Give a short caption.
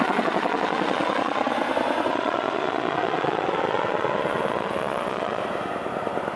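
Beechcraft 1900 turboprop passing low on landing approach.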